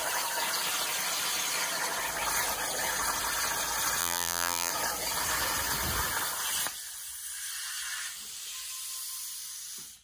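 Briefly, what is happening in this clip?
CNC plasma torch cutting quarter-inch abrasion-resistant steel plate over a water table: a loud, steady hiss of the arc.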